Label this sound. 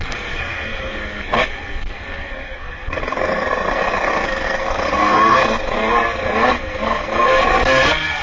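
motorcycle engine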